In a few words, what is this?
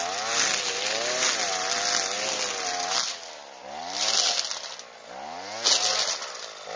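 brushcutter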